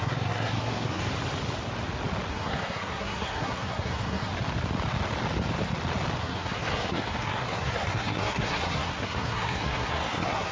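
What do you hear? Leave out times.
Steady rushing storm noise of a typhoon downpour: wind and rain on the microphone.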